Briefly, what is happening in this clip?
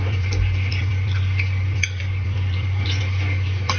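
Small metal spoon clinking and scraping inside a hollow marrow bone as the marrow is scooped out and eaten, in a run of small irregular clicks over a steady low hum.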